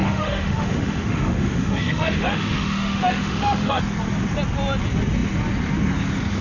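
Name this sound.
voices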